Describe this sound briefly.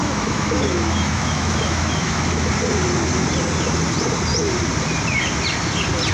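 Feral pigeons cooing.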